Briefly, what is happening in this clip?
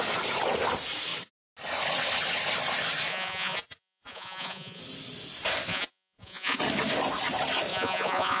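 CNC plasma cutting torch cutting sheet metal over a water table.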